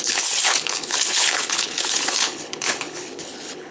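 Wrapper of a trading-card pack being torn open and peeled off the cards: a dense crinkling and crackling that dies away after about three seconds.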